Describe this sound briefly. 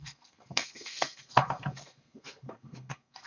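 Plastic wrapping crinkling and tearing as a shrink-wrapped hobby box of hockey cards is unwrapped and opened and its packs are handled.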